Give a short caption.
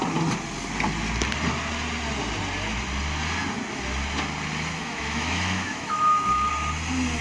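Wheel loader's diesel engine running steadily as it carries a heavy log.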